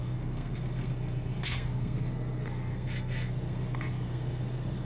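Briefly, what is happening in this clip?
Steady low hum of a car's interior throughout, with a few faint short knocks and rustles.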